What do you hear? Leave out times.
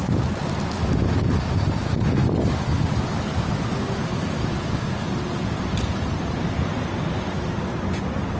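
A city bus's diesel engine runs loudly, its pitch shifting.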